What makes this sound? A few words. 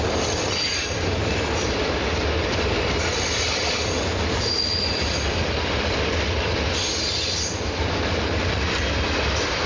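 train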